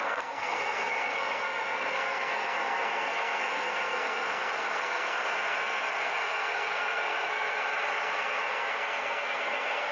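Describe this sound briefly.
Radio-controlled Mack dump truck running, a steady, loud engine-like drone with a few rising and falling changes in pitch as it changes speed.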